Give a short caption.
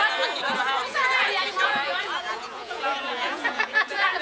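Chatter of a group of people talking over one another, many overlapping voices with no single speaker standing out.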